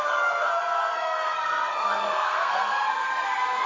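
Several fire apparatus sirens sounding at once from a passing line of fire trucks and a fire department SUV. Slow rising and falling wails overlap with fast yelps.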